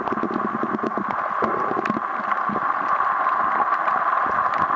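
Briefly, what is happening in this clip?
Underwater sound picked up by a snorkeler's camera over a coral reef: a steady muffled hiss full of scattered clicks and crackles.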